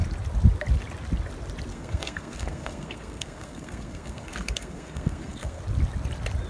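Small waves lapping and splashing at a lake's edge, with gusts of wind rumbling on the microphone.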